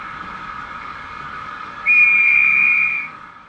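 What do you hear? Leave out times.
Train sounds: a steady hum of several tones.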